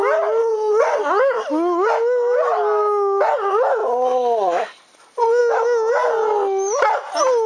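Dog howling: long drawn-out howls that hold near one pitch and slide up and down, with a short break about four and a half seconds in.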